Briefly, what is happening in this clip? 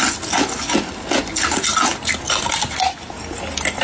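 Hard ice cubes being bitten and crunched, and clinking and grinding against each other as they are worked loose from a frozen cluster: a dense, uneven run of sharp cracks and clicks.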